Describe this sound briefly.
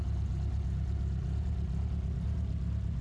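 Turbocharged E85 car engine idling steadily, a low even drone, while a new MAP sensor calibration is tried on its Haltech engine management.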